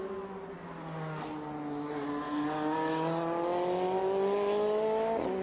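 Formula Renault 2.0 race car's four-cylinder engine at full throttle, its pitch climbing steadily through a gear, with a quick upshift (a sudden drop in pitch) about five seconds in.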